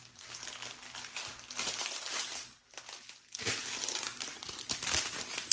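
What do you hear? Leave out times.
Small plastic zip bags of diamond-painting drills crinkling and crackling as they are picked up and handled.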